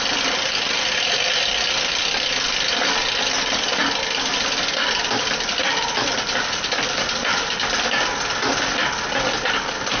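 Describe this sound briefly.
Bicycle 1x11 drivetrain spun by hand in a repair stand: the chain running over a 38-tooth narrow-wide chainring and an 11–42 cassette through a Shimano GRX rear derailleur, with many sharp irregular clicks and clatters as it is shifted through the gears.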